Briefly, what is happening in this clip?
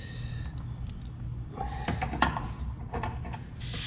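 Hands working on small fittings and a wire connector at an air-conditioner condenser's service valve: light clicks and handling sounds.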